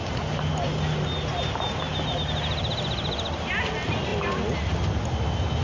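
A horse's hooves at a walk on a soft dirt arena, with a steady low rumble underneath.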